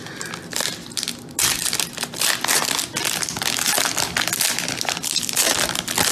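2020 Donruss Baseball fat pack's plastic wrapper crinkling as it is handled and opened. Sparse crackles at first, then a dense run of crackles from about one and a half seconds in.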